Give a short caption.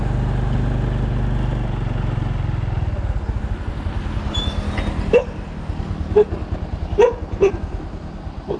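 Motorbike riding along a road: steady engine and road noise, broken off abruptly several times.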